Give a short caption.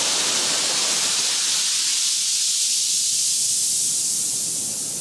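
A few short crackles.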